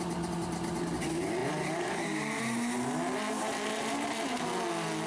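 Drag-racing cars pulling away from the start line: an engine revs up sharply at the start, then the cars run hard through the gears, the engine notes climbing and dropping back with each shift.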